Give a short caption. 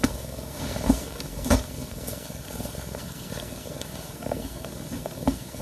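A cat purring steadily.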